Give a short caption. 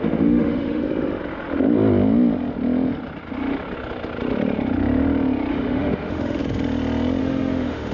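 A KTM 300 EXC two-stroke single-cylinder enduro motorcycle engine, revving up and down repeatedly as the bike is ridden slowly along a twisty forest trail. There are a few brief drops in engine note between bursts of throttle.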